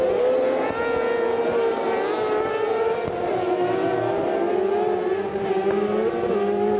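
A pack of crosscar buggies racing, several high-revving engines overlapping and rising and falling in pitch as they accelerate and lift off through the corners.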